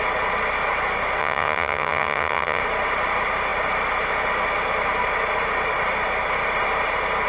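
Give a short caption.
Semi truck's diesel engine idling while parked, heard inside the cab: a steady, even hum and hiss with a few held tones.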